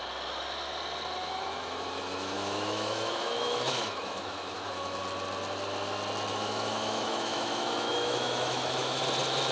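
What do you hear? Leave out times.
Kawasaki ZX-10R inline-four motorcycle engine pulling away at low revs and accelerating.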